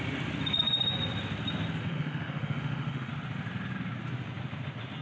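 An engine running steadily nearby with a low, even rumble; a brief high-pitched tone sounds about half a second in.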